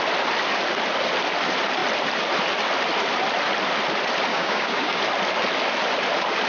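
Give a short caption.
Shallow rocky river rushing steadily over riffles and small rapids.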